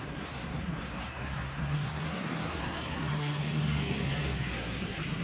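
Off-road 4x4's engine running under load, its pitch rising about one and a half seconds in and holding for a couple of seconds before easing. A few sharp clicks or knocks come about half a second in.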